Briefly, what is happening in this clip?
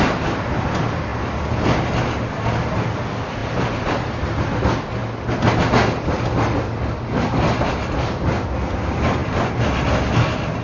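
Tram running along the rails.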